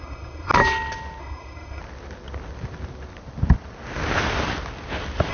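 An air rifle firing once about half a second in: a sharp crack with a short metallic ring after it. A second, quieter click follows nearly three seconds later, and then soft rustling.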